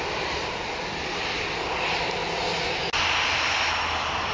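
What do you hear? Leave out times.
Airliner engines running steadily and loudly.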